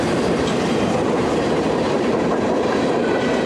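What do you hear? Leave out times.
Freight cars rolling steadily past, steel wheels running on the rails in a continuous loud rumble.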